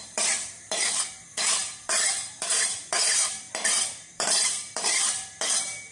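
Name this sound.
spatula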